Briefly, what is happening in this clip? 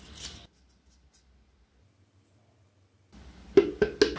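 Scissors cutting a paper template, with the paper rustling.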